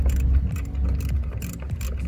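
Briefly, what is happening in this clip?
Hand socket ratchet clicking in quick runs as a bolt is loosened, over a steady low rumble of wind on the microphone.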